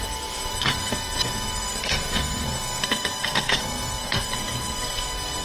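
Irregular small clicks and ticks of a hand screwdriver turning out screws in the plastic housing of a Davis VantageVUE weather station sensor suite, taking out the two screws that hold the wind direction sensor. The sharper clicks come about a second in, about two seconds in and just after four seconds, with a quick run of ticks between.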